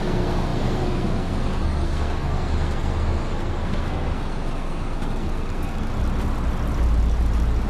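Street traffic noise: a dense, steady rumble of road vehicles that starts abruptly, with the low rumble growing heavier near the end.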